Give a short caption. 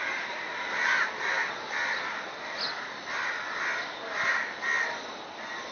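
Crows cawing repeatedly in short runs of harsh calls, over a steady background hiss.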